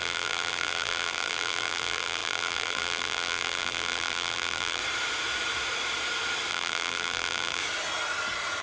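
Heat embossing gun running steadily, a fan-blown hiss of hot air with a faint steady whine, as it melts embossing powder on stamped cardstock. It is switched off near the end and the sound dies away.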